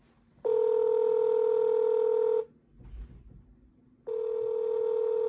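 Ringback tone of an outgoing phone call waiting to be answered: a steady buzzing tone sounds for about two seconds, twice, with a pause of about a second and a half between rings.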